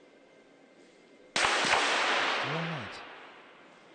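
.22 sport pistols firing: two sharp shots about a third of a second apart, one from each shooter, followed by a loud noisy tail that fades over about a second and a half.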